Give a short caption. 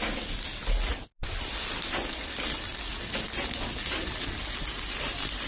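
Banana skipper caterpillars frying in oil in a black iron pan.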